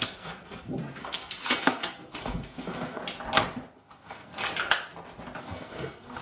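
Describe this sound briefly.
Packing tape being ripped off a cardboard box and the box flaps pulled open: irregular tearing and scraping of tape and cardboard, with several sharper rips.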